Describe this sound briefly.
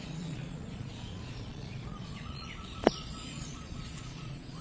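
Outdoor ambience of small birds chirping in short, quick calls throughout, over a low droning hum.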